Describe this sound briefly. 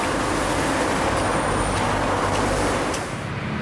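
Street traffic.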